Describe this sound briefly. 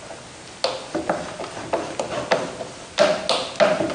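Scattered sharp metallic clicks and clinks of a hex key being fitted into and turned in a motorcycle's front wheel axle.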